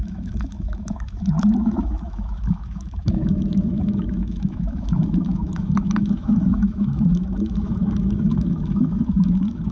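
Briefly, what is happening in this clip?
Muffled underwater water noise around a snorkeler's camera: low, uneven gurgling and bubbling, with scattered faint clicks.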